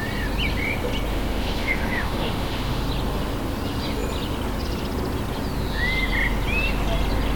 Eggenberg, Graz, Österreich - Birds and more....
Nice recording from our balcony with a Zoom H4n and a Rode NTG-1